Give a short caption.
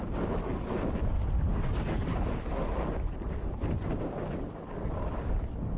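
Wind buffeting the microphone over the rush and scrape of skis on snow during a descent of a steep mogul run, surging and easing with each turn.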